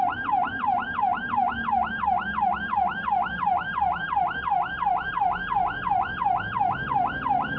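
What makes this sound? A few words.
siren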